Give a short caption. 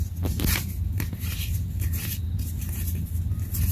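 Pokémon trading cards being leafed through one by one in the hand: soft slides and flicks of card stock.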